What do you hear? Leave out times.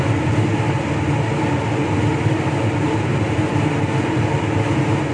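Steady drone of a clean-air ventilation blower, with a few faint light ticks from small parts being handled.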